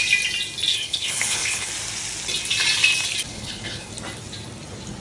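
Hot oil poured over minced garlic and chili powder, sizzling and crackling, loudest at first and fading over the next few seconds.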